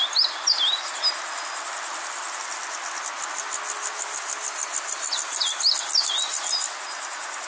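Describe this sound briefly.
Nature-sound recording.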